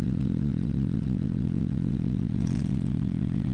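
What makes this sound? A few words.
motorcycle exhaust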